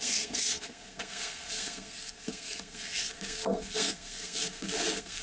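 Bristle brush swishing over bare oak, spreading beeswax oil finish in a few soft strokes, with a single light knock about three and a half seconds in.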